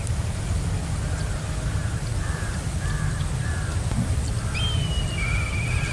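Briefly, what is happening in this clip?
Crows cawing in repeated series of short calls, over a steady low rumble.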